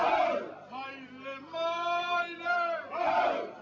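A group of voices chanting in unison: long held notes broken by loud shouted calls, one just after the start and another about three seconds in.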